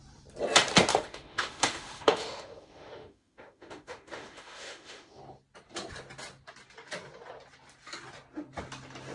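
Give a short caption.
Handling noises as plastic seed trays and a grow-light fixture are set up on a wooden shelf.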